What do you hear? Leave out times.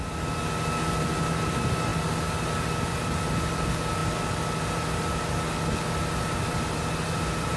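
Motorboat engine running steadily under way, over a rushing haze of wind and water.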